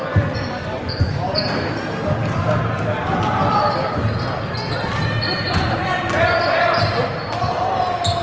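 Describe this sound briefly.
Youth basketball game in a gym.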